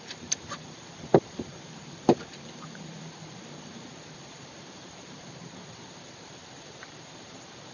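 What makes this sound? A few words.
power drill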